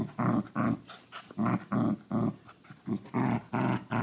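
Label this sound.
dog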